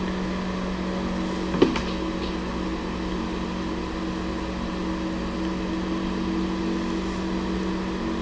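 Steady low hum of room tone, like an appliance or fan running, with one small click about one and a half seconds in.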